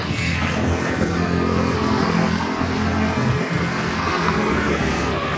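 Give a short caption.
A motor vehicle's engine running nearby, a low steady drone that grows a little louder, over the hiss of street traffic.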